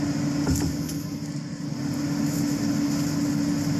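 Interior noise of a New York City subway car: a steady hum over low rumble, with a sharp clunk about a second in and another near the end.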